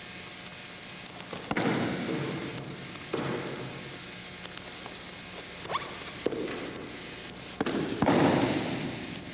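Bodies thudding onto a padded mat as aikido partners are thrown and take their falls. There are about five thuds: a strong one about one and a half seconds in, smaller ones in between, and the loudest near the end, over a steady hiss.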